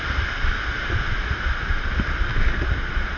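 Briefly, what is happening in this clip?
Wind buffeting the camera microphone on a ship's open deck.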